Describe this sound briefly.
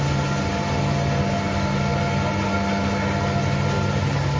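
Volute screw press sludge-dewatering machine running, with a steady hum from its motor-driven screws and several steady whining tones over a mechanical noise.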